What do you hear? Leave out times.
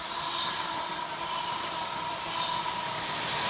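Locomotive-hauled passenger train running through at speed: a steady rumble of wheels on rail with a high steady whine. It gets louder as the locomotive at the rear goes by.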